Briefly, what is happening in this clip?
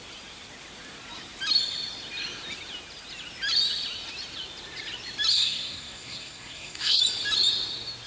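Wild birds calling from the surrounding bush.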